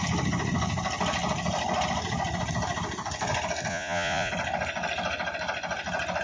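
Farmtrac tractor's diesel engine idling steadily, with an even rhythmic beat.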